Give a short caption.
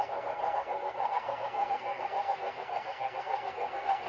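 HO-scale model trains running: a steady whirring hum from the small locomotive motors, with fine rapid clicking of wheels on the track.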